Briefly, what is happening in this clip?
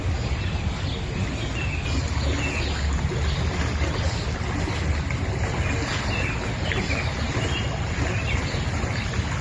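Forest stream flowing steadily, with birds chirping over it.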